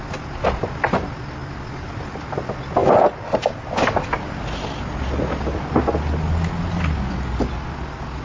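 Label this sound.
power tool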